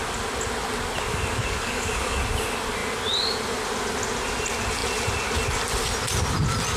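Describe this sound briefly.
A swarm of honey bees buzzing steadily around an open hive as the clustered swarm is shaken off a branch into it.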